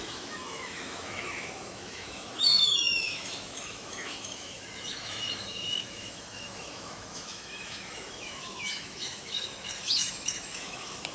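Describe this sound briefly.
Indian grey hornbills calling over a background of scattered bird chirps.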